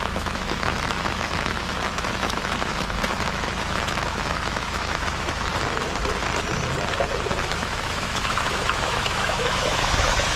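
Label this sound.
rain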